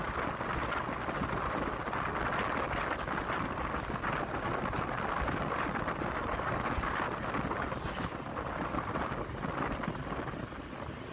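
Wind rushing over the microphone of a camera moving along the road, a steady noise with road and vehicle noise under it; it eases slightly near the end.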